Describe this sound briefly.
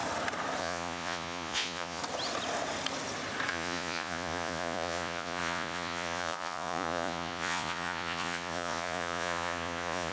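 Skateboard riding.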